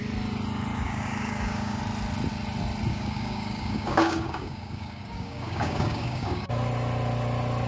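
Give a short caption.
Engine running steadily, the power for a hydraulic fence-post pounder, with a few separate knocks.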